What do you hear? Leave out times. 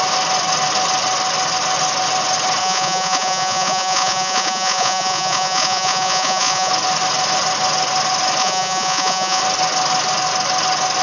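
Film projector running: a steady mechanical whir with a constant mid-pitched whine and a high hiss, unchanging throughout.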